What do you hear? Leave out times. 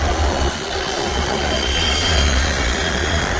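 Railway wheels squealing on the track as rail vehicles move through a freight yard: several thin, high, wavering squeal tones over a heavy low rumble.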